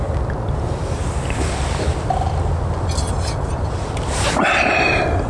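A person sniffing once, loudly, a little under four and a half seconds in, over a low steady background rumble.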